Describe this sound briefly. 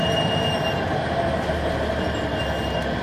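Caterpillar C9 ACERT diesel engine of a 2003 Neoplan AN459 articulated bus running steadily.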